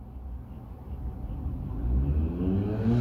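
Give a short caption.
A motor vehicle's engine accelerating.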